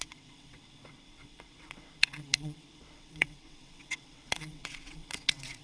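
A swarm of giant honey bees buzzing close by, a steady low hum, with many sharp clicks and taps over it, most frequent from about four and a half seconds in.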